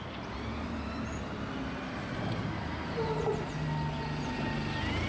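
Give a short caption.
City bus driving past on a street.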